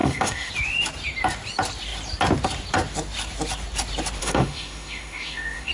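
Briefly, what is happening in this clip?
Eggs, mushrooms and vegetables sizzling in hot fat on a large round steel pan.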